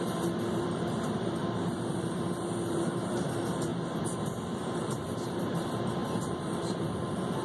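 Automatic car wash running, heard from inside the car: a steady rush of water and foam over the glass with a steady hum underneath.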